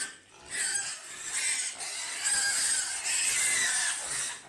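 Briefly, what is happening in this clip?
Piglets squealing loudly and continuously as they crowd and jostle over starter-feed pellets.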